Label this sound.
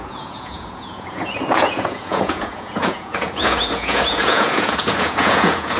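handling noise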